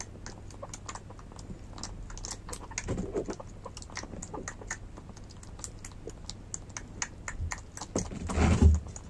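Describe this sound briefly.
Six-week-old Bengal kitten suckling from a bottle nipple, making a faint, irregular run of small wet clicks and smacks.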